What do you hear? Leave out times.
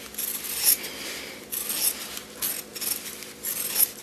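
Fabric scissors snipping through organza layered with water-soluble stabilizer.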